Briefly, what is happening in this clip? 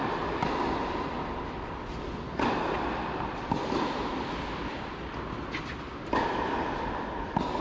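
Tennis rally.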